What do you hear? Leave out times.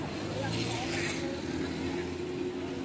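A steady mechanical hum holding two even low tones throughout.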